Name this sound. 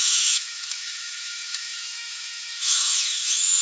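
electric drill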